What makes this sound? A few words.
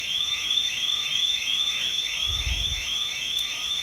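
animal chorus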